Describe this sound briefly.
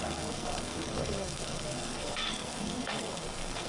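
Food frying with a faint steady sizzle, and three short clinks of kitchen utensils or dishes.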